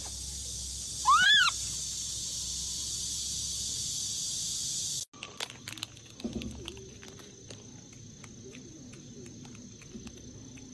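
Steady high-pitched insect buzz with one short, loud animal call that rises and falls in pitch about a second in. The buzz cuts off abruptly about five seconds in, leaving quieter outdoor ambience with faint clicks.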